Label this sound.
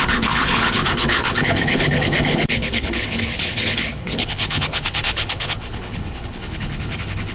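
sandpaper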